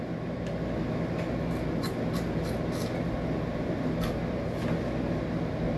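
Steady hum of room noise, with a scatter of faint, crisp clicks about one and a half to four and a half seconds in: the crinkle of the Flamin' Hot Cheetos bag and the crunch of a chip being eaten.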